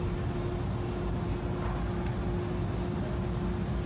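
Steady, fairly loud background noise, an even hiss with a constant low hum under it. A run of faint light ticks, about three or four a second, sits in the middle.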